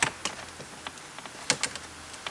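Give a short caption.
A few light, scattered clicks and knocks of plastic interior trim being handled and fitted at a car's center console.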